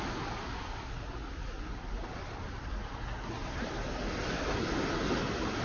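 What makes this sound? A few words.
ocean waves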